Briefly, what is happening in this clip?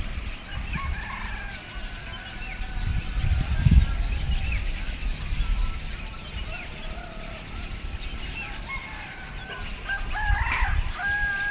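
Roosters crowing a few times.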